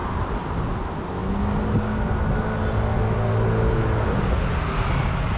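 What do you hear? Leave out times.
Street traffic noise with wind rumbling on the microphone.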